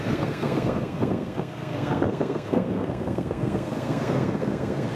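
Motor scooter running along a road at riding speed, with wind rushing and buffeting over the microphone.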